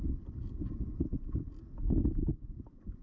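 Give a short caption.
Wind buffeting the microphone as a steady low rumble, with many short clicks, knocks and scrapes from handling a caught fish and its lure on a kayak.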